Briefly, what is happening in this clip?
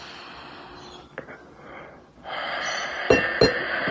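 A person faintly drawing in on a smoking device.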